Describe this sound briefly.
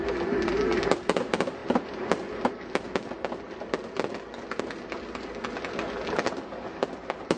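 Fireworks display going off.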